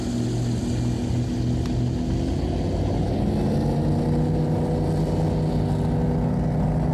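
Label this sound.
powerboat engine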